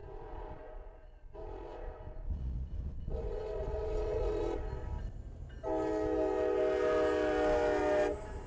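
CSX diesel locomotive's air horn sounding four blasts for a grade crossing, the last one the longest and loudest, over the low rumble of the passing train.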